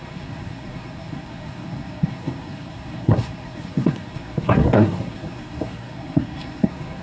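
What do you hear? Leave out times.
Scattered, irregular thumps and knocks on a mobile home's roof, in short clusters with quiet gaps between, as a man walks the roof and rolls roof coating along the edges with a long-handled paint roller.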